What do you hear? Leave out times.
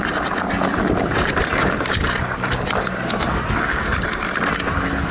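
Electric mountain bike ridden over rough, rocky trail: a steady rush of tyre and wind noise with many sharp knocks and rattles from the bike over stones.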